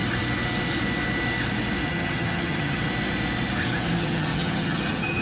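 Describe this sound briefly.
Laser cutter cutting cardboard.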